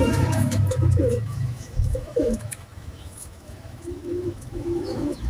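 Domestic pigeons cooing, repeated low warbling coos, with a low rumble heard at the start and again near the end.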